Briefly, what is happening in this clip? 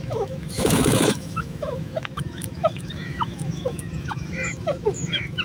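Grey francolin giving soft, short calls, often in pairs, while it moves over dry ground.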